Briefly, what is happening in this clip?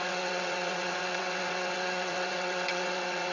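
Steady electrical hum made of several fixed tones.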